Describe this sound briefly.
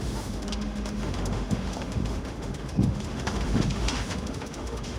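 2020 Kia 4x4's engine humming steadily at low speed, heard from inside the cabin, with tyres on a rocky dirt track giving scattered knocks and rattles.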